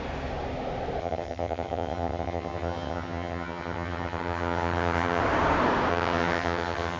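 Outdoor street ambience: a steady wash of noise that swells and then eases back about five seconds in.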